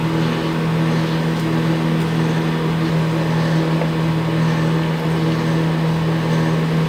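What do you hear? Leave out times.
Microwave oven running with a steady hum while a kitchen knife chops mushrooms on a wooden cutting board.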